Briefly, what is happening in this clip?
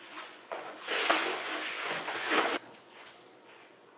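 A roll of wallpaper being unrolled and pressed flat on a table: paper rustling and crackling.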